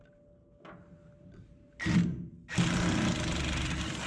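A cordless power wrench run in two bursts, a short one about two seconds in and a longer one of nearly two seconds, backing out a gooseneck hitch mounting bolt.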